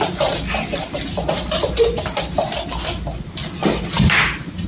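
A puppy's claws clicking and skittering on a hardwood floor in quick, irregular ticks, with one louder thump about four seconds in.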